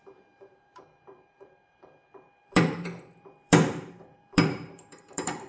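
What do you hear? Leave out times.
Carbon fiber plate cracking as a hydraulic press bends it over two supports.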